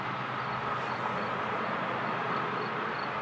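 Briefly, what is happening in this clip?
Distant diesel locomotives of a heavy freight train working slowly upgrade.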